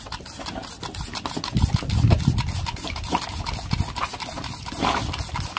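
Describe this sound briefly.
A boxer dog snapping and gulping at a jet of water from a squirt toy.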